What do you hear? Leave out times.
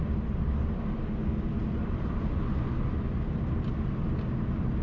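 MAN TGX truck's straight-six diesel engine and tyre noise droning steadily inside the cab while driving at motorway speed.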